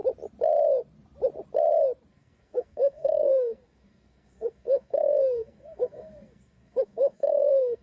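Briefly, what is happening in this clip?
Spotted dove (cu gáy) giving its fast 'thúc gù' cooing.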